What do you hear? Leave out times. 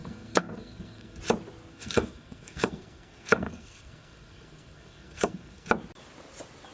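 Knife chopping on a wooden cutting board.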